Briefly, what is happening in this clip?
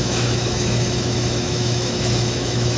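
3Doodler 3D printing pen's geared drive running steadily as it extrudes green ABS plastic filament: a continuous low mechanical hum with a steady higher tone above it.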